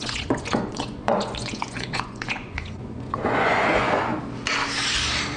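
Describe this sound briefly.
A wooden spoon stirring marinated chicken pieces in a glass bowl: wet squelching with irregular clicks and scrapes of the spoon against the glass.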